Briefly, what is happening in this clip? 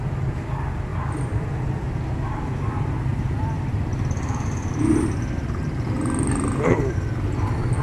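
Street traffic: the small engines of motorcycle tricycles and motorbikes running and passing, a steady low drone with a few brief louder sounds from passing vehicles.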